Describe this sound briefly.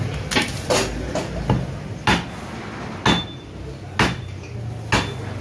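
Meat cleaver chopping through a rack of beef ribs onto a wooden chopping block.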